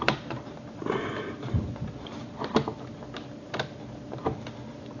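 Light scattered clicks and taps of an iMac's logic board and its cables being handled inside the opened case, with a brief soft rustle about a second in.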